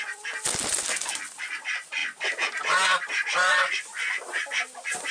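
Ducks in a coop calling in short, repeated calls that come in clusters, with a brief loud clatter about half a second in.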